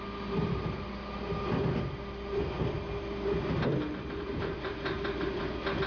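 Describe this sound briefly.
Flatbed (rollback) tow truck running its bed hydraulics, the engine held at a raised, steady hum while the deck is tilted and slid back for loading.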